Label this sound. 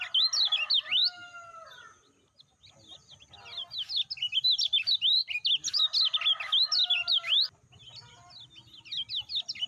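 white-eye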